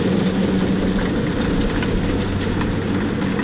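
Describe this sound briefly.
Kubota DC-70 combine harvester running steadily while cutting and threshing rice: a continuous diesel engine hum over dense mechanical noise from the machinery.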